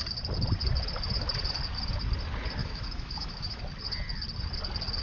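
Crickets trilling steadily at a high pitch over a steady low rumble, with a few faint short rising-and-falling chirps.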